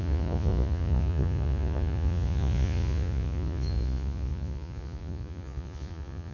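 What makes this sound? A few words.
vehicle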